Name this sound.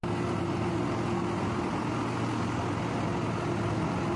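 floodwater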